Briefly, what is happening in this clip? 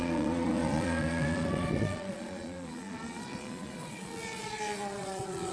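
Multirotor camera drone's motors and propellers whining, several tones drifting slowly up and down in pitch as it manoeuvres.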